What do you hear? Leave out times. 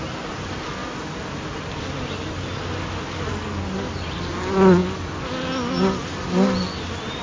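Honeybees at a hive, their wings making a steady buzzing hum.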